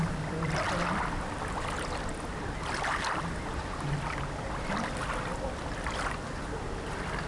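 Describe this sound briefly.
Water lapping and splashing gently around a small boat on a calm river.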